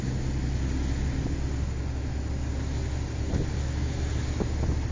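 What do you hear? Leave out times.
MAN TGS 18.400 truck's six-cylinder diesel engine pulling steadily while driving, heard from inside the cab as a low drone with road noise.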